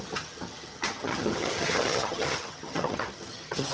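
A waterproof coated-nylon roll-top bag rustling and scraping as it is picked up and handled, with a few sharp knocks.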